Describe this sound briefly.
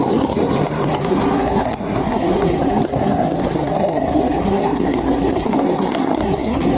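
Go-kart's small engine running hard, heard from on board the kart, its pitch rising and falling over and over as the driver lifts and accelerates through the corners.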